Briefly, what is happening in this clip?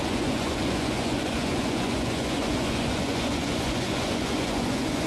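Waterfall.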